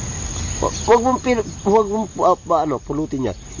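Insects keep up one steady high-pitched drone throughout. From about a second in, a person's voice joins it in a string of short pitched phrases.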